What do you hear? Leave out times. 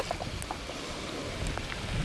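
Beef mince sizzling in hot oil in a small frying pan over a wood-burning folding bushbox stove, with a steady hiss and scattered sharp crackles and pops.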